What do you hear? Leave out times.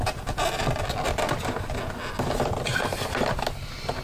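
Hands handling wiring and the plastic door-panel trim of a car door: scattered clicks, scrapes and rustles as the LED light-strip wires are tucked behind the panel.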